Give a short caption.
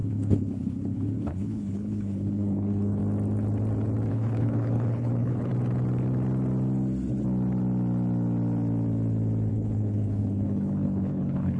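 Suzuki DA63's small three-cylinder engine running through an aftermarket SC-Project exhaust, heard close at the tip and being revved from idle.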